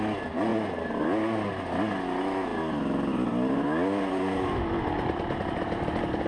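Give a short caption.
Enduro dirt bike engine heard close up from the bike itself.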